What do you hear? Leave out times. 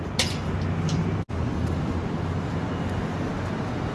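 Steady road traffic noise.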